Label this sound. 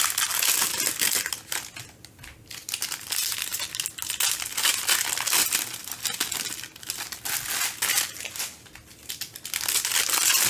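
card pack wrapper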